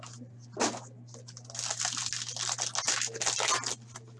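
Plastic foil wrapper being torn open and crinkled off a pack of hockey cards, a dense crinkling that runs for about two seconds from just under two seconds in, after a few light clicks of handling the box.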